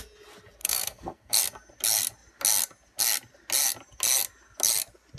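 Ratchet spanner being worked back and forth in short strokes, clicking in quick bursts about twice a second, as it turns a bolt that draws the centre of a rubber engine-mount bush out of its housing.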